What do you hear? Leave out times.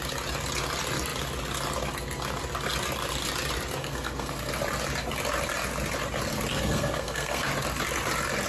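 Electric hand mixer running steadily, its beaters churning creamed butter and sugar in a glass bowl, with a few sharp taps now and then.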